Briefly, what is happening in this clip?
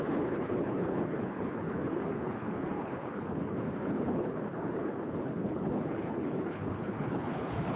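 Strong gusty wind buffeting the microphone, mixed with the engine noise of a jet airliner.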